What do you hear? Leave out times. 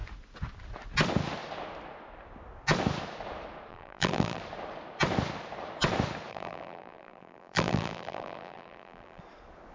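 Nine single rifle shots from an AR-style rifle.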